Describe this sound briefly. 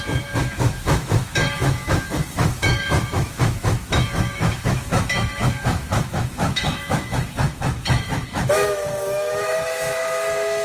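Tweetsie Railroad No. 12, a narrow-gauge 4-6-0 steam locomotive, working under load with rhythmic exhaust chuffs and steam hiss.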